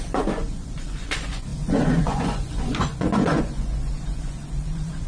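Steel engine parts clinking and knocking together as they are handled in an open engine block with the crankshaft and camshaft fitted: a few light clicks, a short rattle, then the loudest cluster of clanks near three and a half seconds in.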